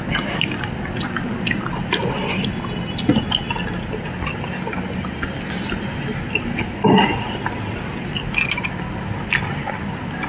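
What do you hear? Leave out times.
Close-up chewing and mouth sounds of people eating rice and curry with their fingers, with soft clicks and smacks throughout. A few louder sharp sounds stand out.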